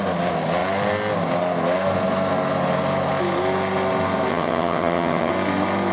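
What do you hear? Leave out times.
Engine and propeller of a giant-scale radio-controlled aerobatic airplane, its throttle rising and falling over and over as it hangs nose-up in a low hover.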